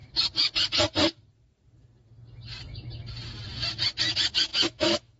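Cordless impact driver driving screws into pine boards in two bursts, each about a second and a half long and ending in a quick run of sharp clicks.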